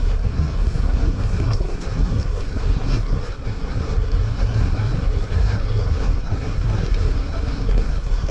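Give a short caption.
A passenger train's diesel locomotive running at top speed, heard from inside the driver's cab: a loud, steady rumble of engine and wheels on the rails, with scattered faint clicks.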